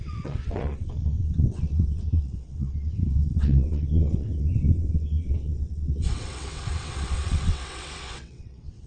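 Aerosol can of ether starting fluid spraying into a small tubeless baler tyre: one steady hiss lasting about two seconds, starting past the middle, charging the tyre so the bead can be blown onto the rim with a flame. A low rumble runs underneath before it.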